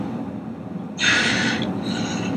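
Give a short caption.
A man's sharp, forceful breaths while straining to flex in bodybuilding poses.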